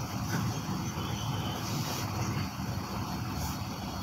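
Steady low rumble of background noise with no distinct event, of the kind left by distant traffic or room ambience.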